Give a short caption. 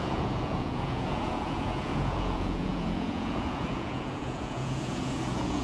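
Road traffic: cars and vans driving past one after another, the sound swelling and fading as each goes by.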